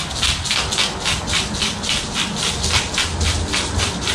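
Salt and pepper being put onto an oiled russet potato: a steady, dry rattling hiss of about five strokes a second.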